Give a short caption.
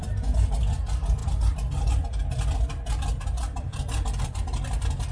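Hot rod engine idling with a steady low rumble, its exhaust pulses running fast and even. Crowd chatter underneath.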